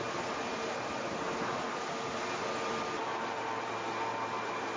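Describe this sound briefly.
Steady hum and hiss of the ventilation on an underground subway platform, with a few faint steady tones.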